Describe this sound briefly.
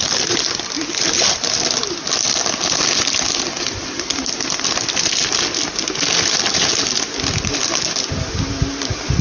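Clear plastic model-kit bags crinkling and rustling, with the plastic runners knocking lightly, as the kit's parts are handled and unpacked. Dense crackle throughout, with a few soft bumps.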